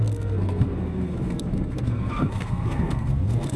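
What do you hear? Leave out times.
Rally car engine heard from inside the cabin at speed.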